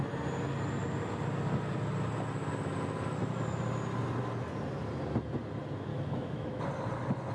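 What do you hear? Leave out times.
KiHa 40 diesel railcar under way: a steady diesel engine drone and wheel rumble, with occasional clicks as the wheels cross rail joints.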